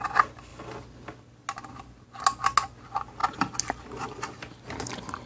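Test-lead plugs and leads clicking and clattering against a plastic resistance standard box as they are pushed into its sockets, in several quick runs of small sharp clicks.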